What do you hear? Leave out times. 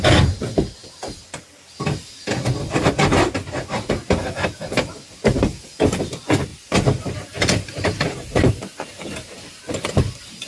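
Steel reinforcing bars and stirrups being handled and wire-tied into a rebar cage on a plywood deck: irregular clinks, scrapes and knocks of steel on steel and on wood.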